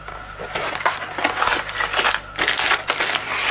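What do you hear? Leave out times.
Plastic wrapping crinkling and rustling as a plastic-wrapped rolled canvas is handled and slid out of a cardboard box.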